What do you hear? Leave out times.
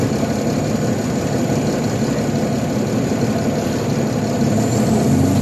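Nova Bus LFS articulated city bus heard from inside the passenger cabin: the engine runs steadily under road and cabin noise.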